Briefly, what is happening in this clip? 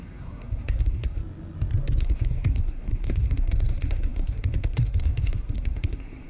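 Typing on a computer keyboard: irregular key clicks, with low thuds from the desk underneath.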